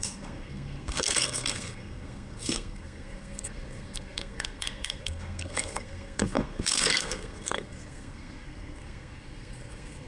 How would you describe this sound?
Soundscapes > Indoors
تراشین قلم و نوشتن Persian Calligraphy and Preparing the Calligraphy Pen
She then records how the pen sounds like while doing calligraphy and writing. This recording was part of the Kativa project, a sonic heritage project, sets of field recorders that travel person by person throughout and possibly beyond Iran to collectively record sounds.
persian, Iran, writing, Calligraphy, Trimming